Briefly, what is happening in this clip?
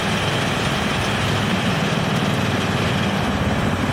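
YGX2113 drum wood chipper running while it chips logs, together with the excavator's diesel engine feeding it: a loud, steady mechanical din.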